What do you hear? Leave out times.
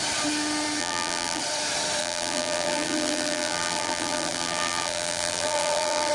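CNC router carving a wooden door panel: the spindle runs with a steady whine over the hiss of the cutter in the wood.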